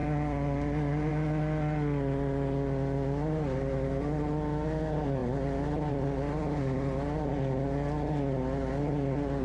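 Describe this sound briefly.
High-pressure drain jetter's engine running steadily while jetting a blocked stormwater pipe.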